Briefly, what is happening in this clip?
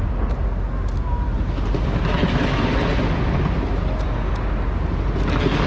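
Large fireworks display going off continuously.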